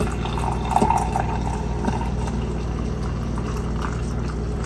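Coffee maker dispensing a steady stream of coffee into a ceramic mug, with a low steady hum from the machine underneath.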